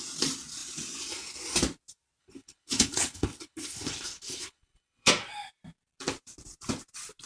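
Kitchen knife slicing through the packing tape along a cardboard box's seam for about two seconds, then the cardboard flaps being pulled open, with bursts of rustling and crackling.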